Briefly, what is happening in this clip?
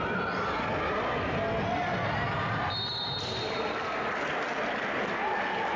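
Gymnasium sound of a basketball game in progress: echoing crowd chatter and players' voices, with a basketball being dribbled on the hardwood.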